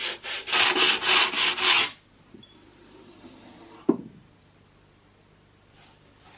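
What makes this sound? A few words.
sandpaper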